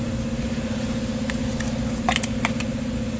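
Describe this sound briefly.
A steady mechanical hum from a running machine, with a few faint light clicks from handling the oil bottle and funnel while engine oil is poured in.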